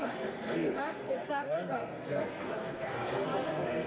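Many voices talking over one another: the steady chatter of diners filling a restaurant dining room.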